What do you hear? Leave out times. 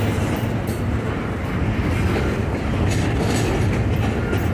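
Freight train's intermodal well cars rolling past with a steady rumble of steel wheels on the rails, broken by irregular sharp clacks.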